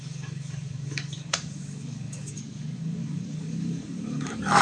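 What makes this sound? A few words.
fuel pump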